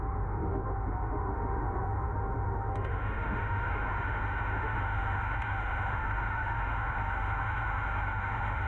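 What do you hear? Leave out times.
Suction dredge's engine and pump running with a steady drone, heard underwater.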